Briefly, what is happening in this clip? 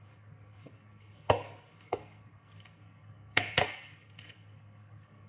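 Sharp knocks of a spatula and a glass mixing bowl against each other and the stone countertop while dough is mixed by hand.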